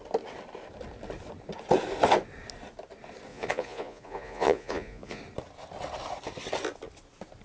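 Clear plastic packaging tray scraping and crackling as it is slid out of a cardboard box and handled, with irregular clicks and rustles, the loudest about two seconds in.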